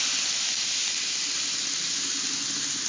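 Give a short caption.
Greenmax N-gauge Keikyu New 1000 series model train running on TOMIX canted track: a high, hissing rolling noise of the motor and wheels with small clicks. It swells as the train nears, dips.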